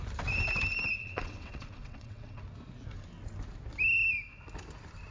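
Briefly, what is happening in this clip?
Three sharp whistle blasts, a warning that a downhill mountain bike rider is coming through.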